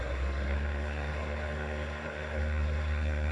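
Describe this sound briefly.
Powered paraglider's engine and propeller running through take-off and climb-out.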